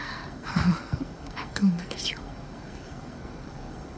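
A young woman's soft, breathy laugh with a few short voiced breaths in the first two seconds, then quiet room tone.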